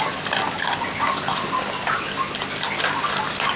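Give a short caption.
Three-week-old Jack Russell Terrier puppies play-fighting: irregular light clicks and scuffles of small bodies and claws, with little puppy noises.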